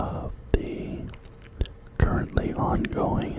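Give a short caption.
A man whispering close into a microphone, with a few sharp clicks between words.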